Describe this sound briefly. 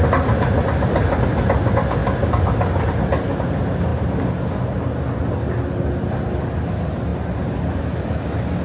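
Escalator running: a steady low rumble of the moving steps and drive.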